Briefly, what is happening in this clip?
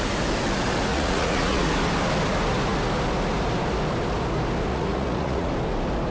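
Steady rush of water falling and churning in a small waterfall.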